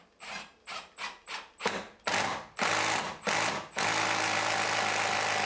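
Cordless drill boring up through the wooden top plate of a door frame to make a hole for wiring into the attic. The trigger is pulsed in short bursts, about three a second, then held for longer runs, and over the last two seconds the drill spins steadily.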